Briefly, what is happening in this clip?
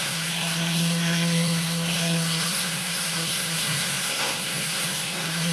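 A steady machine hum and hiss.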